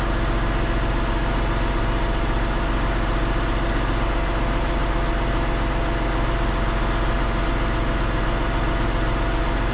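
John Deere 9620R tractor's 15-litre six-cylinder diesel idling steadily, heard from inside the cab. There is a single sharp click near the end.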